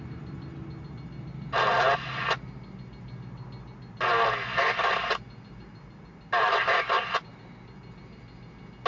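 Four short bursts of radio static from a handheld scanner, each about a second long and coming about every two and a half seconds, over a steady low rumble.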